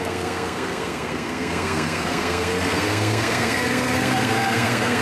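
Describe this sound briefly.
Road traffic with motor vehicle engines running, growing louder as a vehicle comes closer.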